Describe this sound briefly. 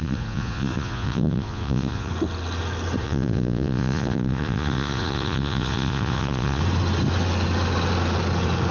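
Diesel tractor towing a tandem-axle slurry tanker drives past on a farm track.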